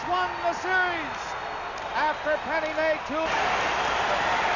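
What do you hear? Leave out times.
A broadcast commentator's voice in two short stretches over steady arena background noise.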